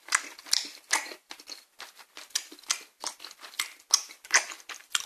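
Close-up mouth sounds of someone chewing a mouthful of penne pasta in tomato sauce: a rapid, irregular series of short clicks and smacks.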